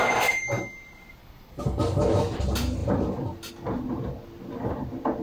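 Samsung AddWash front-loading washing machine: the control panel gives one beep about a second long as a button is pressed, and the steady hum stops. Then water and laundry slosh and tumble in the turning drum.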